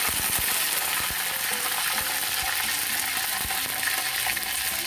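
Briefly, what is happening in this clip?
Tadka of mustard seeds, fenugreek, dried red chillies and fresh curry leaves sizzling in hot oil in a small steel tempering pan. A steady hiss is broken by scattered pops and crackles.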